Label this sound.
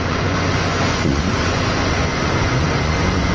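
subway train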